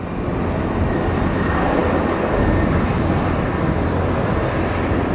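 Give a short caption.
Arriving jet airliner's engines: a steady, even rush of engine noise, with a faint high whine coming through now and then.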